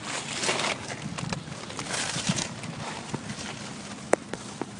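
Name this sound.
crunching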